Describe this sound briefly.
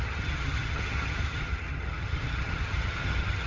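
Steady wind noise on a GoPro HERO3's microphone over the low rumble of a Honda DN-01 motorcycle's 680 cc V-twin riding along.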